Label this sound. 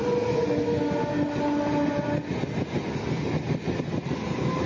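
train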